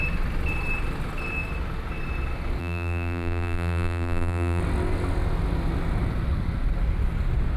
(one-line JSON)
{"title": "Fuji Rd., Hualien City - on the Road", "date": "2014-02-24 10:02:00", "description": "walking on the road, Traffic Sound\nBinaural recordings\nZoom H4n+ Soundman OKM II + Rode NT4", "latitude": "24.00", "longitude": "121.60", "timezone": "Asia/Taipei"}